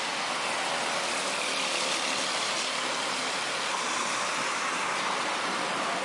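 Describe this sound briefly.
Electric light rail trains running past beside a street, mixed with the hiss of rain and car tyres on the wet road. The sound is steady, with no sudden events.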